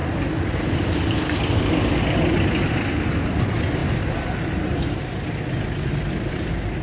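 Steady low rumble of distant road traffic, with a brief high-pitched tone about four seconds in.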